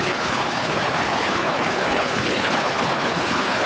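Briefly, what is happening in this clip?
Steady, even hiss of rain falling.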